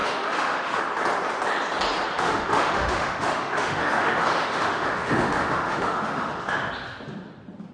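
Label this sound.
applause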